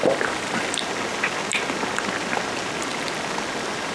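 Someone swallowing a mouthful of beer from a glass, followed by faint mouth and lip smacks while tasting, with a few small sharp clicks.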